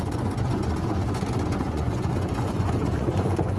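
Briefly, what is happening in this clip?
Jaw rock crusher running: a steady, loud, low mechanical rumble.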